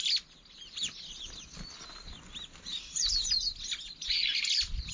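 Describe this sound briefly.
Brown-eared bulbuls and Japanese white-eyes calling: a run of sharp, quickly sweeping high calls and chirps, thickening into dense bursts of chatter several times.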